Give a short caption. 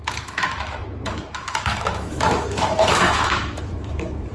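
Plastic toys knocking and clattering on a tiled floor as a baby handles them.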